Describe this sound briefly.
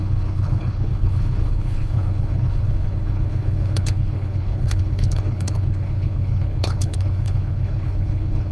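An engine idles steadily underneath.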